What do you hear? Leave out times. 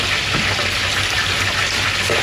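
Prawns deep-frying in a commercial fryer: the oil bubbles and sizzles steadily over a low hum.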